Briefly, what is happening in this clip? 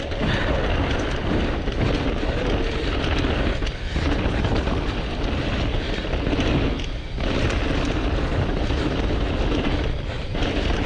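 Loud wind buffeting on the microphone of a camera riding along on a mountain bike, mixed with tyre rumble and frequent knocks and rattles from the bike over rough trail.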